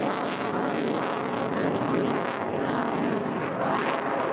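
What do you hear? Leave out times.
Twin-engine F-15QA Ababil fighter jet passing overhead in a flying display: loud jet engine noise with a sharp crackle.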